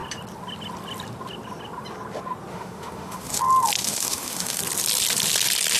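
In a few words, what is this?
pouring liquid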